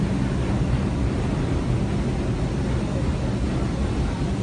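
R142 subway train standing at the platform with its doors open, making a steady rushing noise with a low hum underneath.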